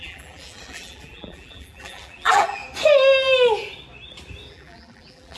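A sudden sharp burst about two seconds in, followed by a drawn-out wordless vocal cry that falls in pitch, from a person's voice.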